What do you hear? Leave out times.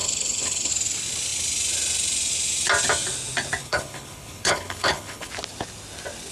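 Scattered sharp metal clicks and taps as a screwdriver and hands work the conduit fitting on a steel meter base. Behind them a high insect buzz swells in and fades several times.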